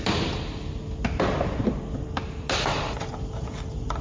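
Scattered light clicks and knocks, about seven in all, from plastic parts being handled over the engine: the oil jug, the funnel and the oil filler cap.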